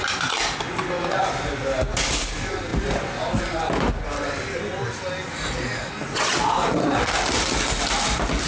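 Hands handling a hard plastic card case and a cardboard card box: scattered clicks and clatter, getting busier and louder with rustling from about two-thirds of the way in.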